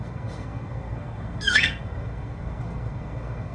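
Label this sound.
cockatiel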